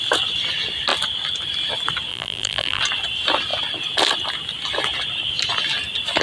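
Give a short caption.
Steady high-pitched insect chorus, with scattered light clicks and ticks over it.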